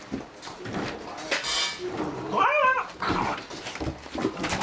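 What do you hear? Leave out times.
Great Dane puppies play-fighting.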